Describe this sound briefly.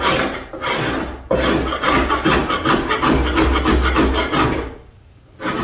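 Plastic paint scraper drawn in short, repeated strokes over a wooden door, lifting several coats of old paint softened by chemical stripper.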